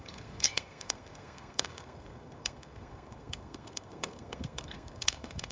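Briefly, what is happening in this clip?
Wood campfire crackling, with sharp snaps and pops coming at irregular intervals.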